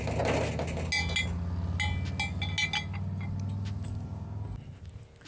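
Harley-Davidson V-twin motorcycle riding off, its engine note holding steady and then fading away over about five seconds. A few light metallic clinks sound partway through.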